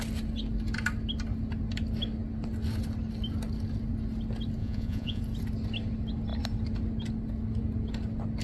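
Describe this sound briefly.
Young domestic chicks peeping in many short, high cheeps, with scattered sharp clicks and rustles as they peck at a plastic feeder and scratch in hay, over a steady low hum.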